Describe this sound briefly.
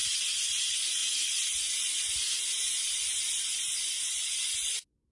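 Rattlesnake shaking its rattle.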